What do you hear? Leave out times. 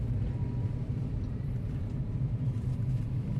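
Car driving, a steady low rumble of engine and road.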